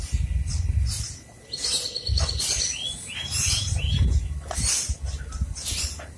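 Small birds chirping, with a quick run of four short falling chirps about three seconds in, over a low uneven rumble.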